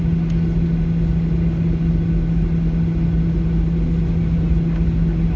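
Boeing 737 jet engines at low taxi power, heard from inside the passenger cabin: a steady, loud drone with a constant low hum, over the low rumble of the airliner rolling along the taxiway.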